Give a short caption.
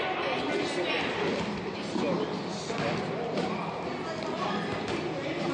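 Boxing gloves thudding in scattered strikes as two young boxers spar, with voices echoing in a large gym hall behind.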